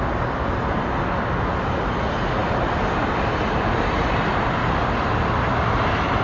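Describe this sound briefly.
Steady city ambience: a constant low rumble of traffic and engine drone, with a police helicopter circling in the distance.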